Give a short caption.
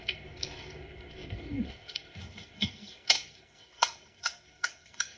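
Close-up eating of pani puri.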